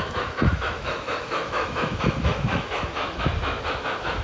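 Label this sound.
model train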